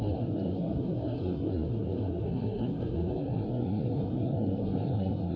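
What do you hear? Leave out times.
Yamaha YTX 125 single-cylinder four-stroke motorcycle engine running steadily at road speed, mixed with the rush of riding wind.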